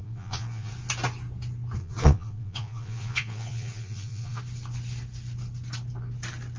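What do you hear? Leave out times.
Small clicks and crackles of eating and handling bread.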